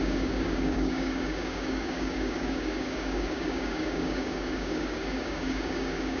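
Steady mechanical hum with a low rumble, unchanging throughout: room background noise, such as ventilation.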